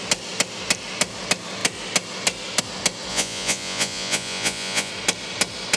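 Hammer blows on metal, knocking at a universal joint under a Mazda RX-8 that has seized solid with rust. The sharp, evenly paced strikes come about three a second.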